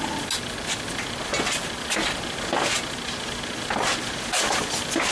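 A shop rag wiping metal chips and swarf off a milling machine's steel table: a series of short, light scrapes and rustles at uneven intervals.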